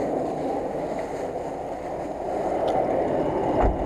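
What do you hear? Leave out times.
Off-road 4x4 crawling over a fallen birch log, heard as a steady, muffled vehicle noise from a camera mounted under the body.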